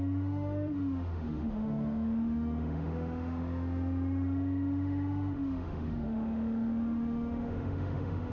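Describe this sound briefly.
Alfa Romeo GTV6 race car's Busso V6 engine under hard driving, heard from inside the cockpit.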